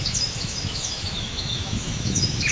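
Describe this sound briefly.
Birds calling in garden trees: several trains of quick, high repeated chirps, with single lower falling calls between them, over an uneven low rumbling noise.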